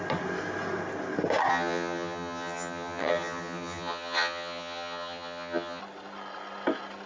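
Evaporated milk poured from a plastic jug into a stainless steel pan, with a series of sharp knocks and taps against the metal pan, the loudest a cluster about one and a half seconds in. Near the end a silicone spatula is set into the pan, with lighter taps.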